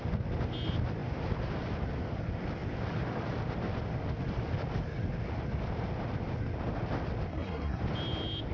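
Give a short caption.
Motorcycle cruising steadily, its engine and road noise under heavy wind buffeting on the microphone. Three brief high beeps cut through along the way.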